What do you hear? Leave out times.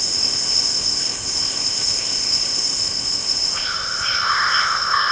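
Morning swamp ambience.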